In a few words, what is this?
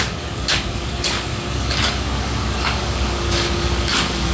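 knocking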